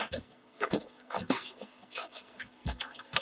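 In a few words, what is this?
bubble wrap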